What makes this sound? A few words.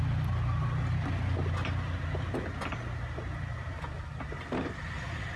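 scooter engine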